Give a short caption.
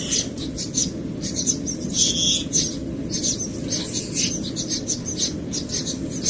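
Gouldian finches giving a rapid, continuous run of short, high chirps over a steady low hum.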